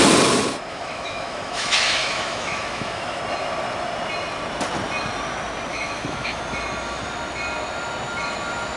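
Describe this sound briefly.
Union Pacific freight train passing close by.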